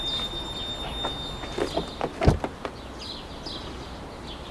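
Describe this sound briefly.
Car doors of an SUV opening and shutting.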